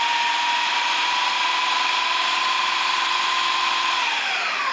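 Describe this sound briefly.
Food processor motor running steadily with a whine, blending a thick mix of cream cheese and brown sugar.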